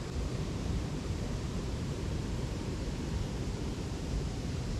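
Steady rushing noise with a fluttering low rumble, even throughout.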